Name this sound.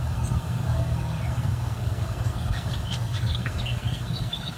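bird flock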